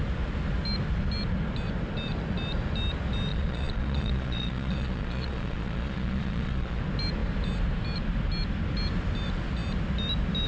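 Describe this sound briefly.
Wind rushing over the microphone in paragliding flight, with a flight variometer beeping in quick runs of short high tones whose pitch steps up and down, the vario's signal that the glider is in rising air.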